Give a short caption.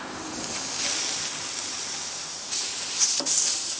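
Steam hissing from a steamer's wand held at a guitar's neck joint.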